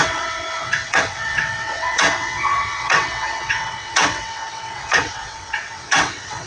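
Ticking of the running wooden movement of a circa-1790 Gideon Roberts Connecticut tall case clock, its escapement beating about once a second.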